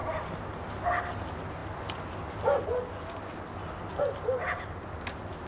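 A dog barking several times, some barks in quick pairs.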